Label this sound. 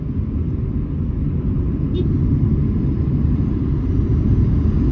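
car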